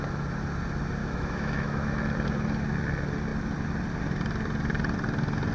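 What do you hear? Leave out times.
Helicopter flying overhead, its rotor and engine making a steady drone that swells somewhat as it passes close.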